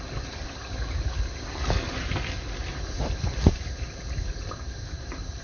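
Wooden spatula stirring thick tomato stew in a stainless steel pan: wet squelching and sloshing of the sauce, with a few short knocks of the spatula against the pan, the loudest a little past the middle.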